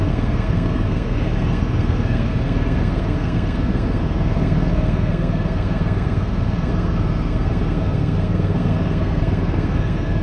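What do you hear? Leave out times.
Helicopter in steady flight heard from inside the cabin: a loud, even engine and rotor drone, with a few thin steady whining tones above it.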